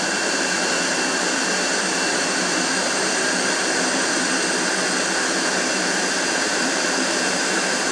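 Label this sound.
machinery hiss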